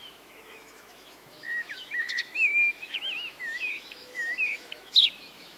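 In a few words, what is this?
bird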